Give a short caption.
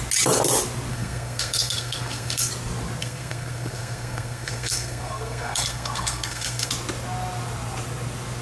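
Irregular sharp metallic clicks and clinks of hand tools and engine parts being handled.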